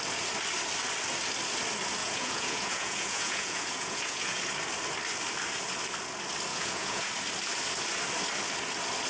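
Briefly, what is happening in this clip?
Heavy rain pouring steadily onto flooded asphalt, splashing into standing water, with a dense even hiss and scattered ticks of nearer drops.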